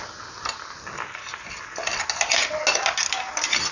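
A spoon scraping and clinking against a cooking pan as ground coconut paste is spooned onto cooked vegetables. A few light clicks at first, then a quick run of scrapes and clinks from about two seconds in.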